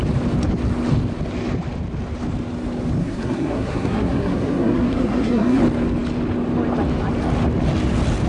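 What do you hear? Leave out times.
Tour boat under way.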